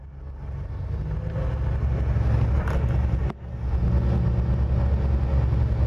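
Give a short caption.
Land Rover Series III engine running at low speed, heard from inside the cab as a steady low drone.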